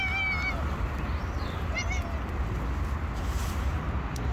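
Young tabby-and-white cat meowing: one drawn-out meow at the start, then a short chirping meow about two seconds in, over a low steady rumble.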